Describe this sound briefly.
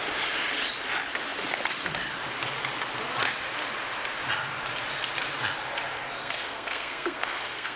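Ice hockey skates gliding and scraping on rink ice, heard close up from a skater's head-mounted camera.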